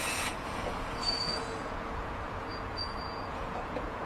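A 1970s Waggon Union GT8 high-floor articulated tram pulling slowly into a stop: a high hiss that cuts off about half a second in, then a few short, high-pitched squeals from the running gear over a steady low hum.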